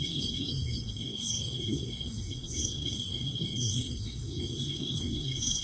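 Crickets trilling at night in long pulsed trills, joined by a higher, shorter chirp every second or two.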